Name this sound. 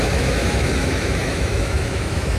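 train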